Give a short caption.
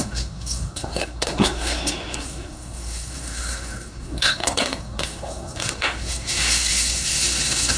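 Diamond painting work: the drill pen and drill pot give scattered light clicks and taps as resin drills are picked up and placed.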